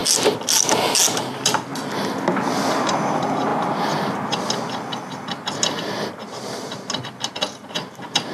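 Ratchet with a 5/8-inch spark plug socket clicking as an old spark plug is unscrewed from a Honda GX690 V-twin engine. A few sharp clicks come at the start, then a steadier rasp, then quick runs of ratchet clicks near the end.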